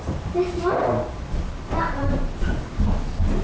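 Short wordless vocal sounds, then a single sharp clunk near the end as a laundry machine's lid or door is handled.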